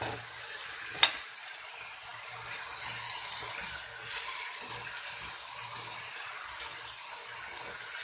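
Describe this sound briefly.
Thick onion-tomato gravy with peas and mushrooms sizzling steadily in a kadhai on a gas flame, with a few sharp knocks.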